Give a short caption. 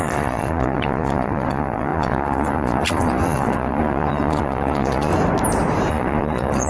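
Small birds chirping now and then, high-pitched and faint, over a steady background hiss.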